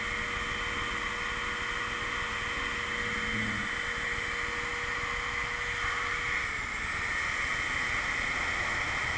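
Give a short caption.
Corded electric drill running steadily, turning a mixing paddle through thick two-part joint sealant in a metal pail.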